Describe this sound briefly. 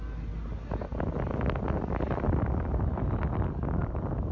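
Car ferry's engine running with a steady low drone under faint passenger chatter.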